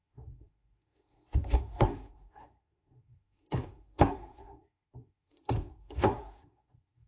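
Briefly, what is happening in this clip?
Chef's knife cutting an onion on a plastic cutting board: a few separate cuts, each ending in a knock of the blade on the board.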